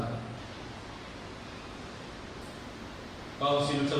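A man speaking at a lectern microphone breaks off about half a second in and pauses for about three seconds, leaving only a steady hiss of room noise, then starts speaking again near the end.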